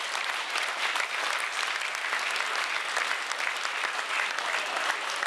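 A roomful of people applauding, dense clapping at a steady level.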